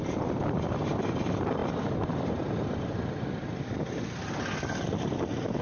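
Wind buffeting the phone's microphone: a loud, steady rushing that flutters irregularly.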